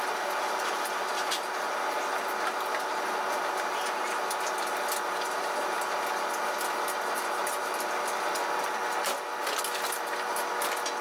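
Steady mechanical hum of coin laundry machines running, with a few sharp clicks and knocks about nine and a half seconds in and again near the end.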